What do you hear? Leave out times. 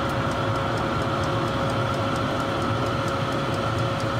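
Halogen convection countertop oven running: a steady fan hum with a faint, even ticking.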